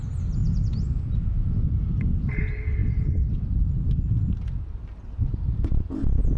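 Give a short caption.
Outdoor street ambience dominated by wind rumbling on the microphone.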